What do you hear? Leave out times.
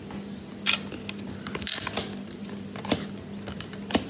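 Trading cards being flipped through one at a time, each card snapping against the stack as it is moved.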